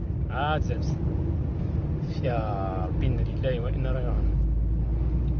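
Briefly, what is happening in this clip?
A vehicle driving through a strong dust storm: a steady low rumble of engine, road and wind noise inside the cabin. A person's voice cries out several times over it.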